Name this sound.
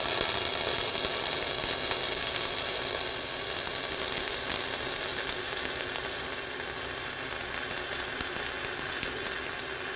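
welding arc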